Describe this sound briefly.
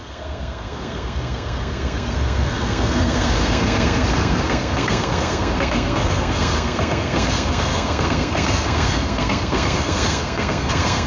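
EF510 electric locomotive and its long container freight train passing at speed.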